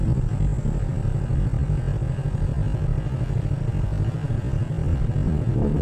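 Wind buffeting the microphone: a steady low rumble with no distinct tones. A brief, slightly brighter sound rises over it about five and a half seconds in.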